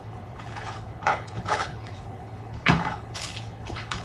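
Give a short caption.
Irregular clicks and light knocks of hard plastic parts being handled as a GoPro camera mount is fitted onto a motorcycle helmet, over a steady low hum.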